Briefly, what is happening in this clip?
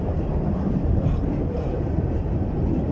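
A long train of empty tank wagons rolling past close by: a steady rumble of steel wheels on the rails.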